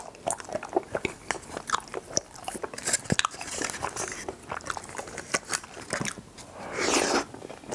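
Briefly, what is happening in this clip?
Close-miked biting and chewing of strawberry mochi ice cream (chaltteok ice).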